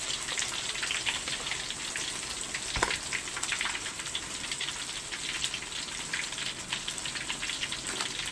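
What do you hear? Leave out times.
Tempe frying in hot oil in a wok: a steady sizzling hiss with fine crackles, easing slightly in loudness as it goes.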